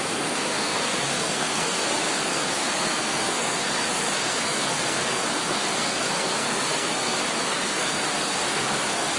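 Water of a mountain stream rushing, a steady, even hiss that does not change.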